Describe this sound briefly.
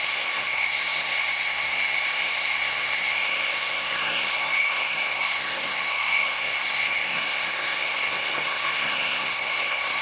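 Electric belt sander running steadily against a wooden tabletop, sanding off the old finish: a constant high motor whine over the noise of the belt on the wood.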